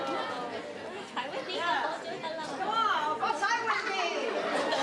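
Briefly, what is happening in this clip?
Audience chatter: many voices talking and calling out over one another at once.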